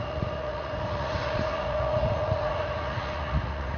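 Jet engines of an Embraer E170 airliner running on the ground, a steady whine over a low rumble.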